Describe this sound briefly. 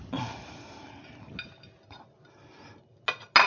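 Ceramic plate clinking on a granite countertop as rolls are placed on it: a few light knocks.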